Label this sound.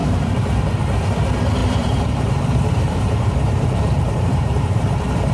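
car engine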